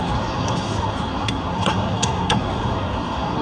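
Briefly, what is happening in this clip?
Knife chopping on a wooden cutting board: scattered single cuts through ginger.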